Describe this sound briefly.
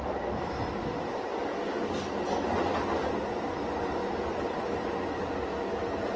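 Bombardier R143 subway car running along the track, heard from inside the car: a steady rumble of wheels on rail with a steady motor-and-HVAC hum.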